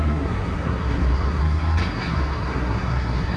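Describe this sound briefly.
A steady low rumble of traffic and airport ground noise.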